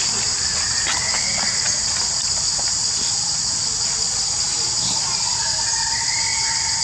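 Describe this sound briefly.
Steady high-pitched chorus of insects.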